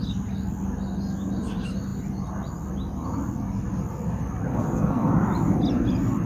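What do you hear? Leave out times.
Distant military aircraft droning in the sky.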